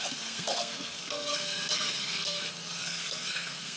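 Chopped fried tofu for sisig sizzling in a pan while a spatula stirs it, scraping and knocking against the pan about every half second, each knock ringing briefly.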